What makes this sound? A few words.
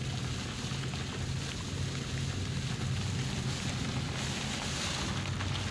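pouring concrete mix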